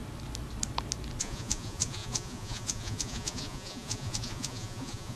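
Newborn Syrian hamster pup making tiny high clicks and chirps, irregular and several a second, over a low room hum.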